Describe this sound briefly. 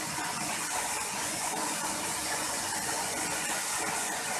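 Coffee huller driven by a small single-cylinder petrol engine, running steadily while hulling dry coffee beans: a loud, steady rushing hiss over the engine's drone.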